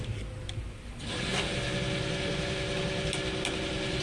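Fuel dispenser's pump starting about a second in and then running steadily, diesel flowing through the nozzle into a truck's tank, over a low rumble; two short clicks near the end.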